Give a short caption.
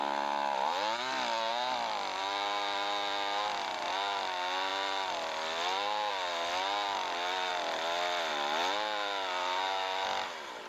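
Two-stroke chainsaw running at high revs, its pitch rising and falling as the chain cuts into a tree trunk.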